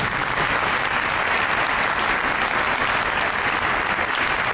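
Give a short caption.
Audience applauding.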